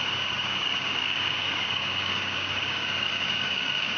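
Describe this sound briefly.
Paper straw packing machine running steadily, a constant high whine over a low hum.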